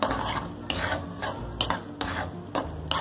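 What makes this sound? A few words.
stirring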